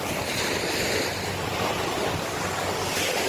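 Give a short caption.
Small waves breaking and washing up onto a sandy beach.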